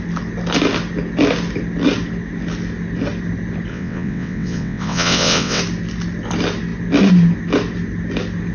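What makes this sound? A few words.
eating bread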